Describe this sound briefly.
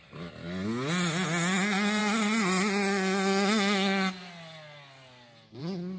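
Motocross bike engines on the track.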